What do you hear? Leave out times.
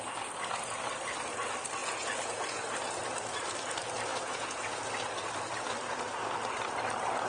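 G-scale model train rolling along garden railway track, heard up close from a camera riding on one of its cars: a steady rolling rush with many quick clicks from the wheels on the track and a low hum underneath.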